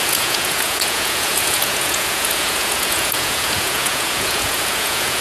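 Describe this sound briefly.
Bacon and sausages sizzling in a cast iron pan: a steady frying hiss with scattered sharp pops of spitting fat.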